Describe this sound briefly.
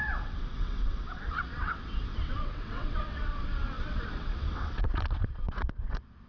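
Rushing whitewater as a kayak plunges over a waterfall.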